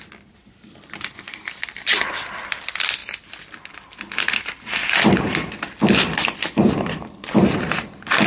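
Paper courier envelope being torn open and crumpled by hand, in short bursts of ripping and crinkling that start about one and a half seconds in and grow busier toward the end.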